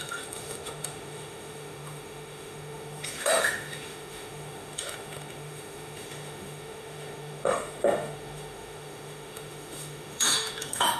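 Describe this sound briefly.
Straining ground coconut for coconut milk: faint handling of a plastic sieve and steel vessels.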